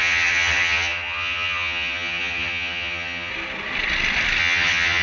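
Regeared, remotored Athearn Hustler HO-scale locomotive chassis running along the track with its shell off: a steady whirring hiss of the small motor and gears. It is louder at the start and again over the last couple of seconds.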